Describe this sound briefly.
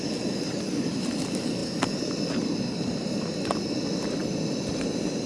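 Portable gas burner running under a kettle with a steady hiss, and a few light clicks and knocks over it.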